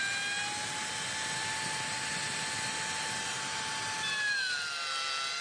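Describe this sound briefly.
Plunge router running at high speed while cutting a slot in wood.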